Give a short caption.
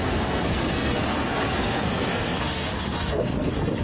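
Empty log-carrying bogie wagons of a freight train rolling past over points: a steady rumble of wheels on rail.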